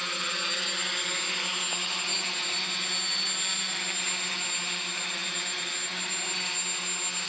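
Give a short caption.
Small quadcopter's electric motors and propellers buzzing as it hovers low, the pitch wavering with the throttle.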